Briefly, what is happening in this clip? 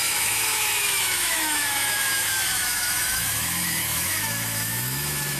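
Jeep Wrangler's engine running in deep mud while its front electric winch pulls it along on the rope, the winch whining with a pitch that sags and rises under load.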